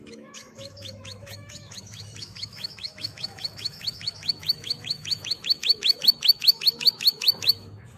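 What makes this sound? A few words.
prinia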